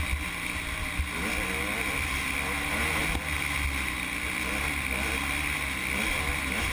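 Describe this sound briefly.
Off-road motorcycle engine running hard across sand, its pitch rising and falling over and over as the throttle is opened and closed.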